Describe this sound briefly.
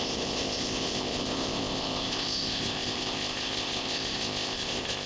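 Enduro dirt-bike engine running under throttle close to the microphone, a dense buzzing drone with rapid pulses.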